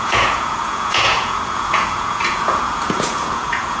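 Knife chopping potato on a cutting board: irregular taps, the two firmest in the first second or so, then softer, lighter cuts.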